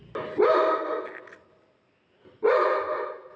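A Labrador dog barking twice, the barks about two seconds apart, each loud at the start and trailing off.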